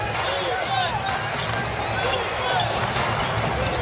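Basketball being dribbled on a hardwood court, with short sneaker squeaks, over steady arena crowd noise.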